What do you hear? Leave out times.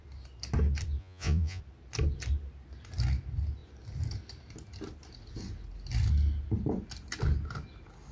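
Plastic Lego Technic parts clicking and knocking as a front axle with steering, suspension and differential is handled on a wooden table: rolled, steered and pressed down on its springs.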